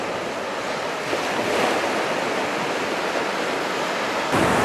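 Ocean surf washing on a beach, with wind buffeting the microphone. About four and a half seconds in, it jumps suddenly to a louder, fuller wash of surf.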